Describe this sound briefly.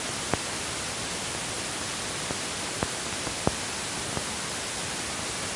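Steady hiss of an old film soundtrack, with a few faint, scattered clicks and pops.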